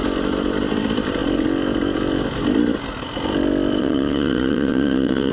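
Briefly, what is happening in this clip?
Dirt bike engine running at low trail speed, its revs rising and falling with the throttle.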